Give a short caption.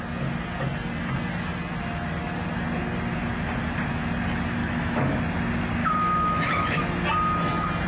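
Caterpillar 319D LN hydraulic excavator running steadily on its diesel engine while travelling, its travel alarm beeping.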